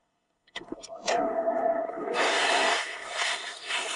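A manual engine lathe starting up: a few small clicks and a sharp click about a second in, then the spindle and gearing running with a steady, wavering rushing noise that gets louder about two seconds in.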